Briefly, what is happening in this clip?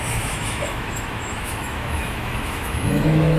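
Road traffic noise.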